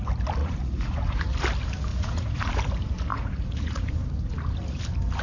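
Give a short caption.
Water splashing and trickling in irregular bursts, over a steady low rumble.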